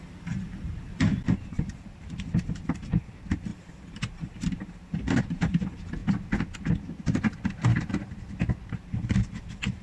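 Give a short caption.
Irregular small clicks and knocks of hands working on a DIN-rail circuit breaker: wires pushed into its terminals and a screwdriver turning the terminal screws.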